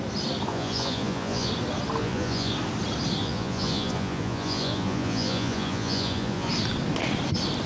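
Outdoor ambience: a bird repeating a short high chirp steadily, a little under two a second, over a low background rumble. Near the end come a sharp click and then a loud thump.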